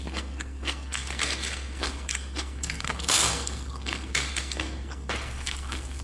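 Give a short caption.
Close-miked eating of dal and rice: chewing with many small clicks and a few sharp, loud snaps.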